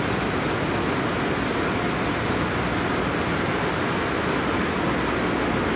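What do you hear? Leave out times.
Automatic tunnel car wash running: spinning foam brushes and hanging cloth strips scrubbing a car while water jets spray it, a steady, even rush of noise with a faint steady hum under it.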